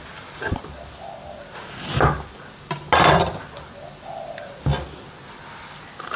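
A plastic bag rustled and handled in a plastic mixing bowl, in a few short bursts, the loudest about two and three seconds in.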